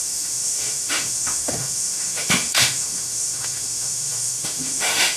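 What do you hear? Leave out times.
Small metal clicks and taps of hand tools working a bolt and nut on a steel golf trolley frame.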